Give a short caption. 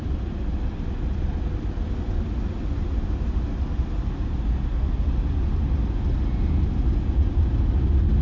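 Steady road traffic noise with a deep rumble from idling cars, vans and buses.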